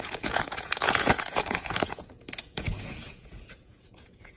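Wrapper of a Topps Gypsy Queen baseball card pack being torn open and crinkled, a dense crackle that dies down after about two seconds into faint handling sounds.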